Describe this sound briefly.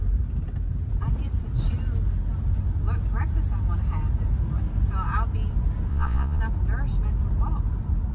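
Cabin noise of a Hyundai vehicle on the move: a steady low rumble of engine and tyres.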